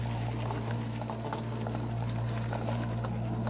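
Mobility scooter running along a dirt-and-grass trail: a steady low motor hum with scattered small rattles and crackles.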